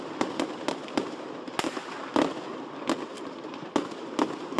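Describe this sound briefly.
Fireworks display going off in rapid succession: a dense series of sharp bangs from bursting shells and launches over a continuous crackle and rumble.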